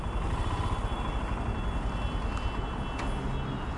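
Royal Enfield Himalayan 450's liquid-cooled single-cylinder engine idling with a steady low throb, with street traffic around it.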